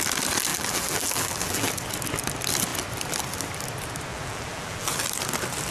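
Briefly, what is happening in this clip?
Plastic-foil snack bag of potato sticks crinkling as a hand digs in and pulls out a handful.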